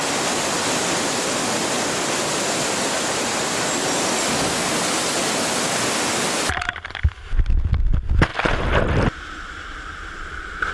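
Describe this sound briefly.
Canyon waterfall and plunge pool.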